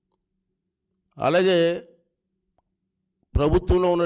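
A man speaking into a microphone: one short word about one and a half seconds in, a pause, then speech starts again near the end.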